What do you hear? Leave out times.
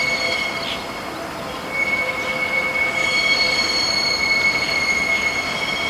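Steel wheels of battery shunting locomotive BL2 and its coupled track wagon squealing on a curve as they crawl through the yard.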